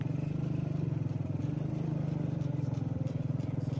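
Small motorcycle engine running steadily at an even speed, with a low, fast-pulsing hum.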